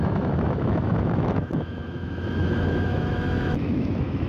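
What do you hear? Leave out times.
Wind buffeting the microphone on a moving motorcycle, over the engine and road noise.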